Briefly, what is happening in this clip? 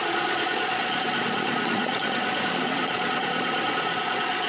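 A steady machine hum made of several held tones.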